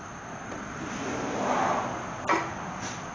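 A tube being fitted down over a connecting rod inside a Mopar 400 engine block, to keep the rod off the block while a stuck piston is driven out: soft handling noise, then one sharp knock about two and a half seconds in, with a much fainter tap just after.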